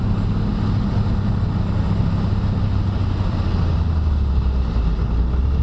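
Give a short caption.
Heavy earthmoving plant's diesel engine running with a steady low rumble.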